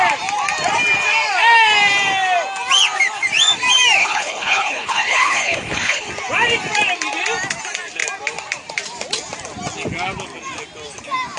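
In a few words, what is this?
crowd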